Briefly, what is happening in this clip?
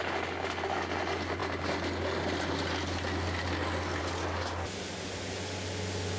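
Avant compact loader running, in three spliced takes: a steady engine hum.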